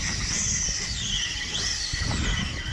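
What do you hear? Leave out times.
Rough wind-and-motion noise on a small fishing boat, with high squeals that glide up and down again and again over it.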